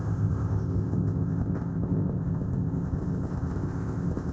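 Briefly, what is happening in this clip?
Strong wind buffeting the microphone, a loud steady low rumble, over the wash of choppy sea water.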